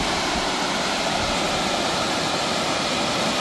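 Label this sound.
river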